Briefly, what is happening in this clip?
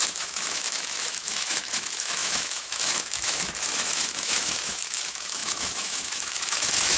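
Clear plastic bag crinkling and rustling steadily as it is handled and pulled off a metal lamp stand.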